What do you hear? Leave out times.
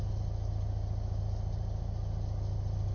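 Washing machine running.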